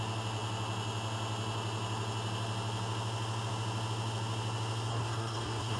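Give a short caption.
Small metalworking lathe running steadily, with abrasive paper rubbing on a model-diesel piston as it spins, polishing it down to a tight fit in its cylinder.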